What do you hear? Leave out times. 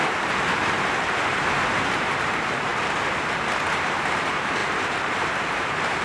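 Steady rain hissing during a thunderstorm.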